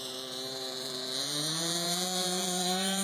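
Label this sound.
RC airplane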